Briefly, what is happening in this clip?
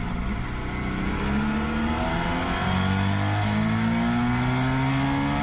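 Motorcycle engine under hard acceleration, heard from the bike itself on a racetrack lap.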